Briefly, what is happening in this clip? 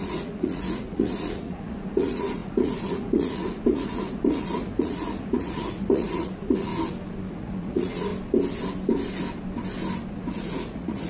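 Marker pen drawing small ovals.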